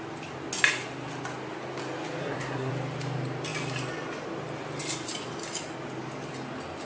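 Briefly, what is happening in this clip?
Thin aluminium strips cut from a drink can, bent and handled by hand: scattered small metallic clicks and crinkles, over a faint low steady hum.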